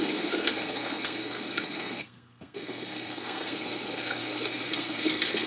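Soundtrack of outdoor home-video footage playing back: a steady loud rushing hiss with scattered sharp clicks. It cuts out for about half a second near the middle.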